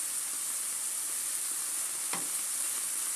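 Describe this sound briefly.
Shrimp and chilies in a little liquid sizzling in a wok, a steady hiss. There are a few short clicks and scrapes from a wooden spatula stirring.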